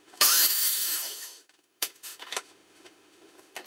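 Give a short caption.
DeWalt cordless drill run in short trigger bursts while fastening aluminium T-track into a routed groove.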